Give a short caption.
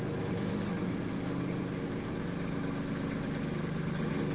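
An engine idling steadily, its pitch shifting slightly a couple of times.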